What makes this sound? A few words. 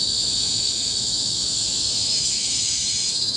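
cicada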